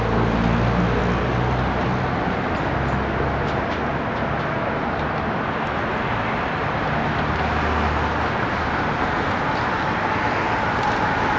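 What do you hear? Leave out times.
Urban traffic noise.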